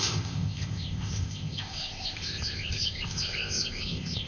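Small birds chirping: a quick series of short, sweeping chirps repeated many times, over a steady low background rumble.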